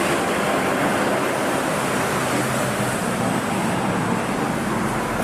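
Bulk tanker truck with trailer driving past on a road: a steady rush of engine and tyre noise.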